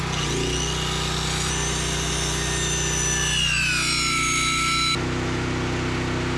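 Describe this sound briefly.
Corded circular saw cutting through thick rough-cut lumber, its pitch sagging under load.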